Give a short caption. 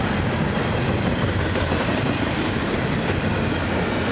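Double-stack intermodal freight train's well cars rolling past: a steady, loud noise of steel wheels running on the rails.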